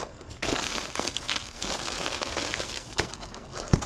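Plastic trash bags and snack-packet wrappers crinkling and rustling as gloved hands rummage through them, with a few sharp knocks in between.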